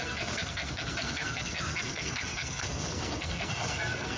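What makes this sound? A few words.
dog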